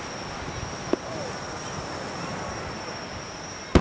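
Aerial firework shells bursting: a faint bang about a second in, then a loud sharp report near the end, over a steady hiss with a constant high-pitched tone.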